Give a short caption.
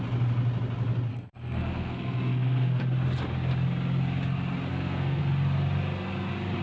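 Lifeboat engine running steadily, heard from inside the enclosed hull as a loud, low hum.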